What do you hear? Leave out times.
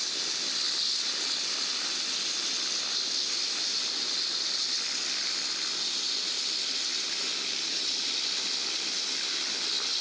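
Turboprop airliner engines running as the aircraft taxis close by: a loud, steady, high hiss with a faint turbine whine in it.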